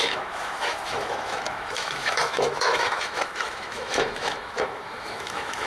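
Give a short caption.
Ribbed rubber mat being laid and pressed by hand into a steel cart tray coated with tacky spray adhesive: irregular rubbing and scuffing of rubber on sheet metal.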